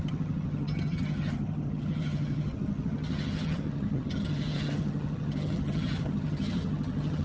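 Volvo crawler excavator's diesel engine running steadily under hydraulic load, with bursts of scraping and rattling as the bucket works the soil and dumps a load of dirt near the end. The sound cuts off abruptly just before the end.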